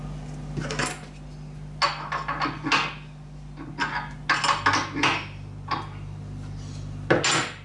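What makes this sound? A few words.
hand tools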